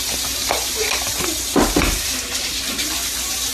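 Handheld twist garlic crusher being spun to crush garlic cloves between its toothed halves: several sharp clicks and scrapes over a steady hiss.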